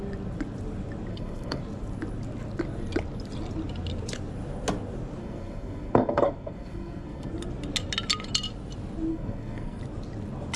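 Kitchen clatter: dishes and utensils clinking and knocking over a steady background hum, with a louder clatter about six seconds in and a quick run of clinks about eight seconds in.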